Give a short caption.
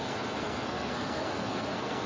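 Power-driven paddy thresher running steadily while rice sheaves are fed into its drum.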